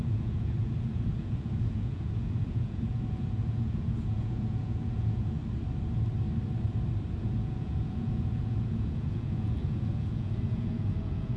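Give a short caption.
Steady cabin noise inside a Boeing 777-300ER on descent with the flaps extended: an even low rumble of engines and rushing air.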